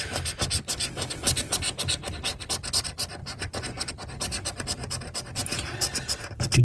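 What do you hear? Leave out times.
A coin scraping the scratch-off coating from a paper scratchcard in rapid, repeated short strokes.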